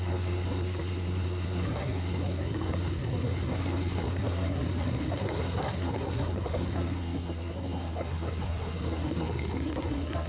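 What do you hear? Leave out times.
Motorcycle engine running steadily while riding at road speed, with wind rushing over the phone's microphone.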